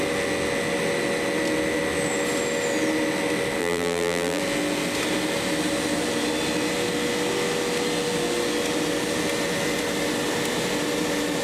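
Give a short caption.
PVC foam board extrusion line running: extruder drive motor and machinery giving a loud, steady mechanical din with a couple of steady hums and a higher whine.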